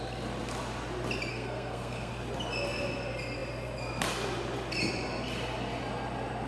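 Badminton rally in a large hall: shoes squeaking on the court several times, and a sharp crack of a racket hitting the shuttlecock a little past four seconds, with a lighter hit about a second later. Voices murmur in the hall behind.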